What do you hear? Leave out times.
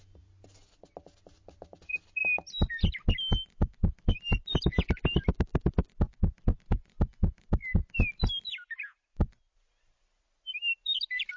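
Bird-like chirps and short whistled glides.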